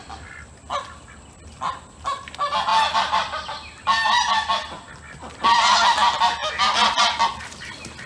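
Geese honking: a few short single calls, then three loud bouts of repeated honks, the longest about two seconds, starting about halfway through.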